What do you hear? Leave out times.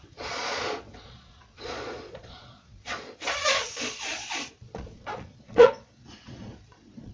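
A balloon being blown up by mouth.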